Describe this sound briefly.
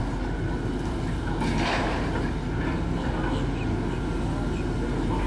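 Diesel engine of a grapple-loader debris truck running steadily under the work of its hydraulic knuckle-boom grapple.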